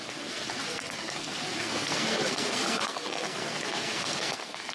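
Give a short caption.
Rain falling steadily, an even hiss with irregular sharp taps of single drops.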